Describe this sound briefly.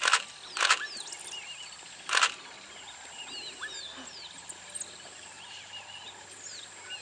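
Bush ambience: scattered short high chirps over a steady high-pitched insect buzz.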